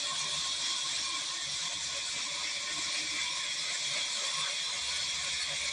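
Large sawmill band saw running steadily while a wooden plank is fed through its blade: a loud, continuous noise with no breaks.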